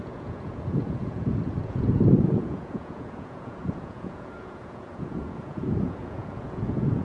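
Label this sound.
wind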